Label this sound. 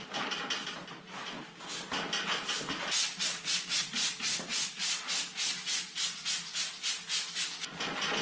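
scrubbing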